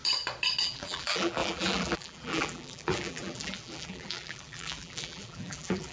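A metal utensil stirring thick batter into flour-coated chicken gizzards in a glass mixing bowl, with many quick clinks and scrapes against the glass.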